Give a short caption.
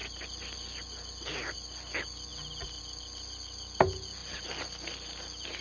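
Steady chorus of crickets chirping.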